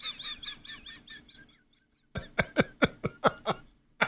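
Wheezing, high-pitched laughter: runs of short squeaky gasps, a brief pause about two seconds in, then about half a dozen sharp breathy squeaks in quick succession. It is laughter hard enough to leave him short of breath.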